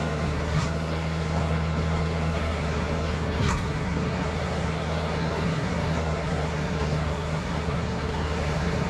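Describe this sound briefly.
A skid-steer loader's diesel engine running steadily as it lifts manure out of a spreader.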